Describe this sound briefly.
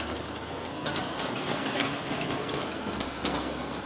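Swamp buggy running along a dirt trail: a steady engine note with the clatter and rattle of the open vehicle's frame and railings. The engine note shifts to a new level a few times.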